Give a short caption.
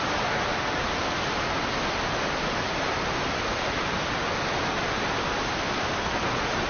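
Loud aircraft engine noise: jet engines running with a few falling whines.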